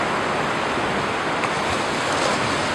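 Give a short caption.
Mediterranean surf washing onto a sandy shore.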